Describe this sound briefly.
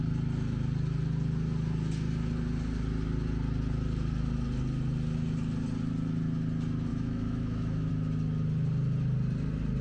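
Cub Cadet CC30H riding lawn mower's engine running steadily while mowing, its pitch wavering slightly as it moves across the lawn.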